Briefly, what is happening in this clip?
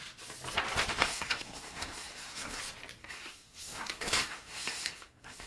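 Sheets of paper being handled, rustling and crinkling in irregular bursts, some louder than others.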